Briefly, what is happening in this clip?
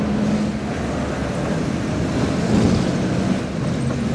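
Road traffic heard from a moving car.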